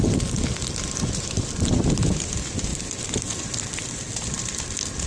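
Prescribed fire burning through dry grass and brush, a steady crackling and popping, with wind gusting on the microphone, strongest about half a second in and again midway.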